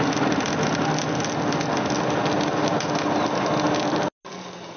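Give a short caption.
Blacksmith's forge fire roaring and crackling as sparks spit from the burning coals.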